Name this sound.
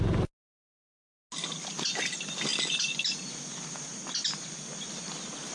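wind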